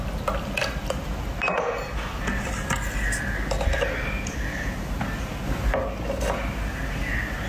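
Tea poured from a small clay teapot into little ceramic cups on a tea tray, with several sharp clinks and taps of the cups and a tea tool against the ceramic.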